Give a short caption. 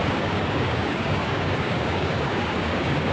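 Steady rush of river water pouring over a low weir and churning into the pool below it.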